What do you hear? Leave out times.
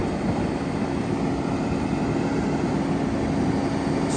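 Split-body Lodal side-loader garbage truck running steadily at raised idle to drive its hydraulic cart tippers and packer.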